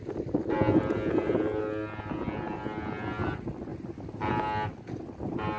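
The lake freighter Frontenac's horn sounding a salute: one long blast and then two short ones, the Great Lakes master's salute. Wind rumbles on the microphone throughout.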